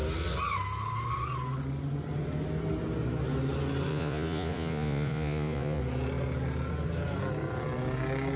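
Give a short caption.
Several car engines revving and accelerating away through an intersection.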